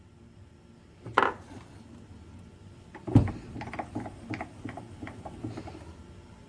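Metal knocks and clinks from work at a mill-drill's vise: a sharp knock, a louder one about two seconds later, then a run of light ticks and clinks, over a faint steady hum.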